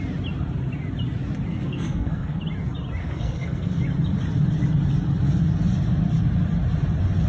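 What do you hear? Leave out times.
Outdoor street ambience: a steady low rumble.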